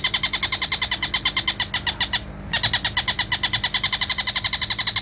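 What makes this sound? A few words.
dollarbird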